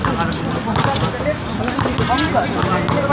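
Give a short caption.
A basketball bouncing on an outdoor concrete court, sharp irregular bounces all through, with players' voices calling out now and then.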